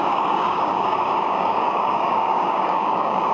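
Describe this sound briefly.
Propane torch burner firing into a small paint-can forge, a steady hiss while a carriage bolt heats in the flame.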